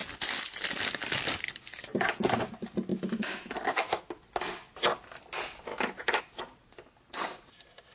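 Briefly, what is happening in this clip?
Clear plastic packaging bags crinkling and rustling as toy parts are unwrapped by hand, in irregular bursts with short pauses.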